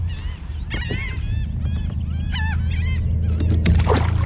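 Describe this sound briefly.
Birds calling over and over in short, wavering honk-like calls, over a steady low rumble.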